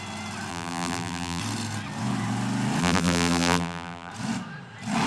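Monster truck engine revving hard in surges, climbing in pitch and level to a peak about three seconds in, dropping off near four seconds, then surging again about five seconds in.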